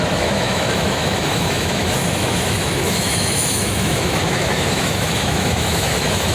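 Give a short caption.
Freight cars of a mixed train (boxcars, tank cars, gondolas) rolling past close by: a steady, loud rumble of steel wheels on the rails.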